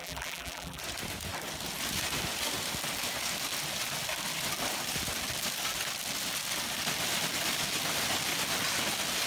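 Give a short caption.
Hail and rain pelting a concrete driveway and gravel in a windy hailstorm. The hiss grows heavier in steps, with gusts of wind rumbling on the microphone at its loudest.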